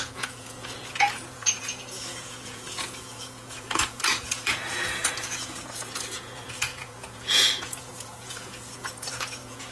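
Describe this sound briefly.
Scattered clicks, taps and clinks of hands working inside an amplifier chassis: a screwdriver backing out screws, with screws, boards and parts being handled. A steady low hum runs underneath.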